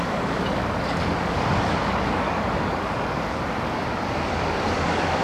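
Steady, low running rumble of an electric train approaching from a distance, with a faint hum underneath.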